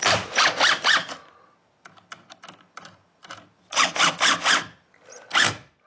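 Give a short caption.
Hitachi cordless driver running screws into the mounting ears of an electrical outlet in a plastic box, in about five short spurts, each a quick run of sharp clicks.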